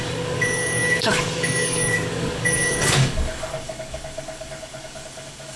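Microwave oven finishing its heating cycle: the oven hums while it sounds four short beeps about a second apart, signalling that the time is up. About three seconds in, a loud click, the door being opened, cuts off the hum.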